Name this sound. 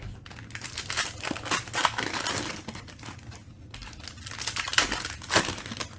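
card pack wrapper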